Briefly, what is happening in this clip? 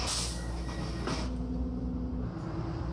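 Metro train running, heard from inside the carriage: a steady low rumble with a motor hum.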